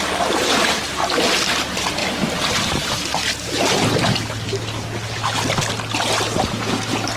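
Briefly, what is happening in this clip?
Small sea waves lapping and washing at a pebbly shore.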